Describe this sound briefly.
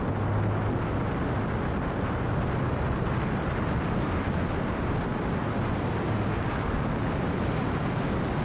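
Toyota Tacoma pickup driving: engine hum while pulling away.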